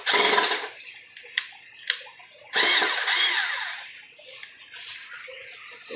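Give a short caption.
Cordless drill running in two short bursts.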